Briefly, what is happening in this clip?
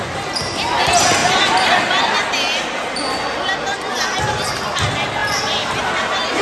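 A basketball being dribbled on an indoor gym floor during a game: a few low bounces.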